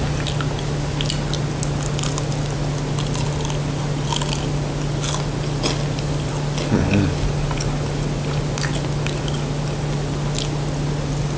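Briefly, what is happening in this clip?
Close-up biting and chewing of crispy fried chicken, with scattered crisp crunches and crackles, over a steady low hum.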